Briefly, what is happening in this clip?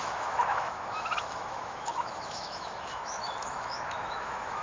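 Domestic turkeys calling as they forage in grass.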